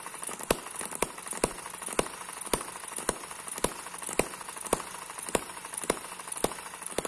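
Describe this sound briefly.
Small model single-cylinder hit-and-miss engine with a flying-ball governor running at low speed.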